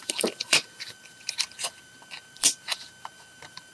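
Small plastic Lego pieces and minifigures being handled: light scattered taps and rattles, with two sharp clicks, one near the start and one just past the middle.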